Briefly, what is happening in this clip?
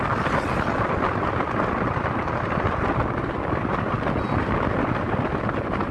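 Steady road and wind noise heard from a moving vehicle.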